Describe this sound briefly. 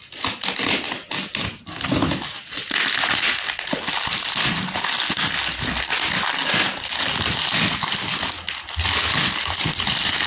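Clear plastic wrapping crinkling and crackling as it is torn and pulled off a product box by hand, in irregular stretches with a few brief pauses.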